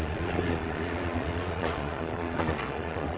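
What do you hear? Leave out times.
Express passenger train running on a curve, heard from an open coach doorway: steady wheel-and-rail rumble with scattered clicks.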